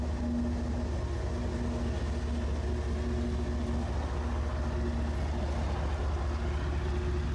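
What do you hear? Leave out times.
Diesel engine of a CN GE ES44AC locomotive running steadily as it pulls a tank-car train, a loud, deep, even hum with a steady tone above it.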